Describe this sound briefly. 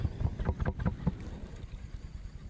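Wind buffeting the microphone as a low, rumbling rush.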